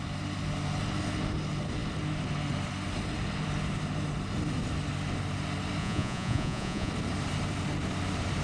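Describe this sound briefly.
John Deere tractor engine pulling under load while a New Holland FP230 pull-type forage harvester runs behind it, its cutterhead and blower droning steadily as it picks up and chops a windrow of hay for haylage.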